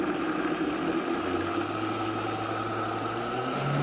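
High-speed countertop blender running, blending soaked macadamia nuts and almond milk into a thick nut ricotta; its steady motor whine climbs as the speed dial is turned up, with a step up in pitch near the end.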